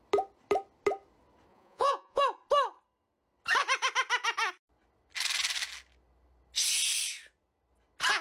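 Several bursts of a man laughing in rapid ha-ha pulses, the last lasting about a second and a half. Between them come a few clicks, three short squeaky rising-and-falling tones, and two brief hissing bursts.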